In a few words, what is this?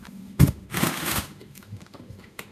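plastic packaging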